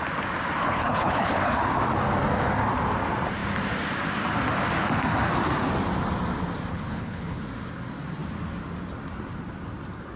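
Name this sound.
car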